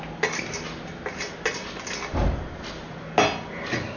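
Stainless steel bowl and plate knocking and clinking together as rice is tipped from the bowl onto the plate and handled. There are several sharp clinks, the loudest about three and a half seconds in, and a dull thump a little after two seconds.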